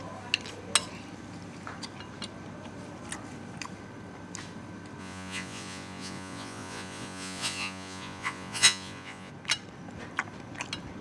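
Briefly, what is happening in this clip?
Metal spoon and fork clinking and scraping against a ceramic plate while rice and broth are scooped up, in scattered sharp clicks over a steady low background hum.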